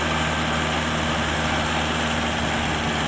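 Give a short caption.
Shibaura compact tractor's engine driving a rotary levee former through paddy mud.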